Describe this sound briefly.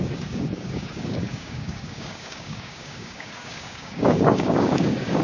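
Skis sliding and scraping over packed snow on a descent, mixed with wind buffeting the microphone.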